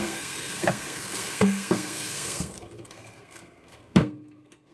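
Kitchen tap running into a stainless steel sink as hands rinse something under the stream, with a few light knocks; the water is shut off under three seconds in. A single sharp knock comes about a second later.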